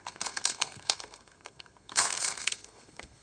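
Clear plastic sleeve crinkling as a stack of postcards is slid out of it by hand: scattered crackles, with one longer rustle about two seconds in.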